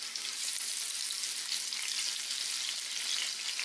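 Blackening-seasoned shrimp sizzling in hot extra virgin olive oil in a frying pan: a steady, dense crackle of tiny pops as the shrimp sear.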